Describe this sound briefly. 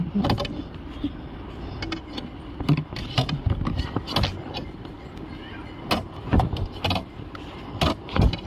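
A thin wire worked in through the door gap of a locked car, making irregular clicks, taps and short scrapes against the inside door panel and lock as it is fished toward the lock to open it.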